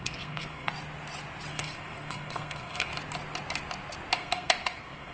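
Plastic spoon tapping and scraping against a plastic spice box and a plate while spooning ground spices onto flour: a string of light, irregular clicks, with a few sharper ones a little after four seconds in.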